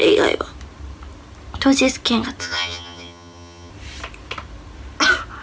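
A young woman speaking softly, close to a whisper, in two short phrases, then a single sharp cough near the end.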